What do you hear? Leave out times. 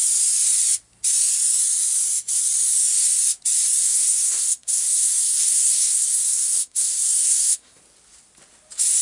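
Gravity-feed compressed-air spray gun spraying primer onto a truck cab's sheet metal.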